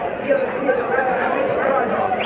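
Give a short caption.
Excited Spanish-language football commentary by a man, filling the whole stretch.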